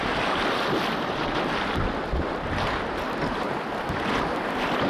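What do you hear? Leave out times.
Rushing water of shallow Class I river rapids around a moving canoe, with wind buffeting the microphone.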